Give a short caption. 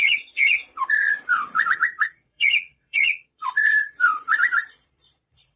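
White-rumped shama singing: phrases of rich whistles that slide up and down, alternating with fast, high chattering trills.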